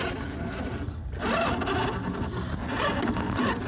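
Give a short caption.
Electric drive motor and gearbox of a Redcat Gen8 RC rock crawler whirring in short stop-start throttle bursts, its tires scrabbling and rubbing on granite as the truck crawls through a rock crevice.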